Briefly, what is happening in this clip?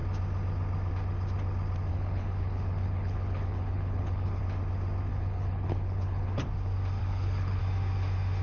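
LMTV military truck's diesel engine running steadily while the central tire inflation system reinflates the tires to highway pressure. The quick release valve is not heard venting, a sign that the CTIS fault is not showing at this moment.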